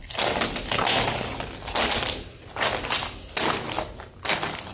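Footsteps crunching on a gravel floor at a steady walking pace, a step a little under every second.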